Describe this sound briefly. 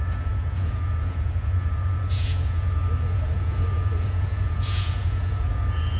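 Diesel-hauled express passenger train moving slowly along the platform: a steady low rumble.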